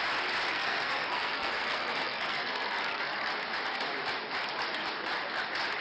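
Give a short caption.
A large crowd applauding.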